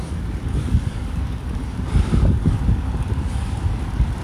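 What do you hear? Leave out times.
Wind buffeting the microphone of a camera carried on a moving bicycle.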